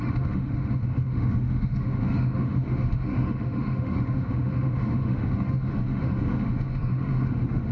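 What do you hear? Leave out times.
Steady wind buffeting and road rumble picked up by a GoPro Hero 3+ on a bicycle riding along a lane.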